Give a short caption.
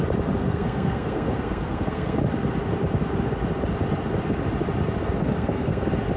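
Steady road and engine noise inside the cab of a 2014 Ford F-150 with the 3.5 V6 EcoBoost at highway speed.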